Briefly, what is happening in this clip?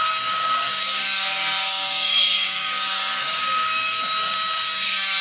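Heavy hand-held electric power carving tool switched on.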